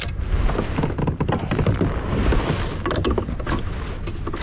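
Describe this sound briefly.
Kayak on the water: water slapping and sloshing against the hull, with irregular sharp knocks and clicks.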